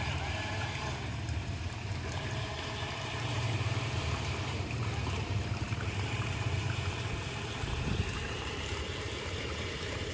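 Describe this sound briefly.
Steady trickling and churning of water stirred by the spinning wheels of a small homemade radio-controlled amphibious car as it paddles across a lake.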